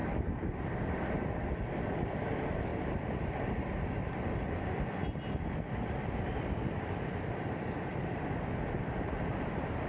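Steady rush of wind buffeting the microphone while riding a bicycle, a dense low rumble that never lets up.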